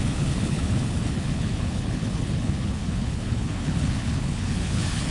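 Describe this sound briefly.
Heavy storm surf breaking and washing up the beach in a steady wash of noise, with wind rumbling on the microphone.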